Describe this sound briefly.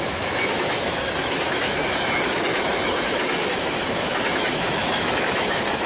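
Covered hopper cars of a freight grain train rolling past close by: the steady, loud noise of steel wheels running on the rails.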